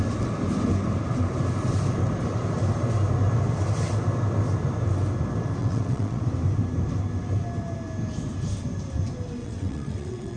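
Siemens Avenio low-floor tram heard from inside the passenger saloon while running, a steady rumble of wheels on rail with a constant faint high whine. In the second half an electric whine from the traction drive glides down in pitch and the rumble fades as the tram slows.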